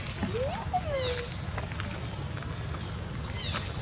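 A macaque gives one short rising-then-falling call about half a second in, over a bird's sharp high chirps repeating every half-second or so and a steady low background rumble.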